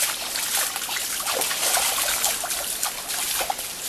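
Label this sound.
water splashing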